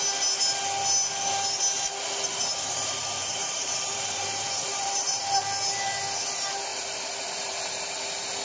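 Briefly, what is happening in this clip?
CNC wood router running, its spindle giving a steady whine while the bit cuts grooves into a wood panel.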